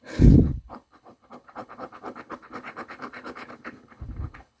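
A coin scratching the latex coating off a paper lottery scratch-off ticket in quick, even back-and-forth strokes, about six a second, stopping shortly before the end. A short loud bump comes about half a second in.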